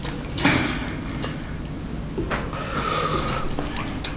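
A man eating: breathy sniffs through the nose and faint scrapes and taps of a wooden fork on a plate.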